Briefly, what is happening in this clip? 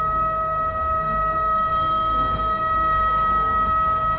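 A horn sounds one long steady note that fades briefly.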